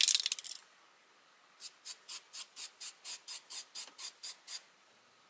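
Aerosol spray paint can spraying: a loud burst about a second long, then about a dozen short puffs, roughly four a second.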